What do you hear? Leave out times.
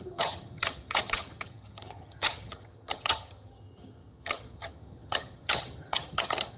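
A 3×3 Rubik's cube being turned by hand, its layers clicking sharply in quick runs of turns with short pauses between. These are the turns that put the remaining white corner pieces in place to finish the first layer.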